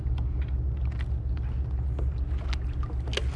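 Steady low wind rumble on the microphone aboard a fishing kayak at sea, with scattered light clicks and knocks.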